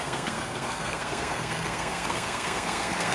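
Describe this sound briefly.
Several O-gauge toy trains running together on three-rail tinplate track: a steady mix of electric-motor whir and metal wheels clattering on the rails.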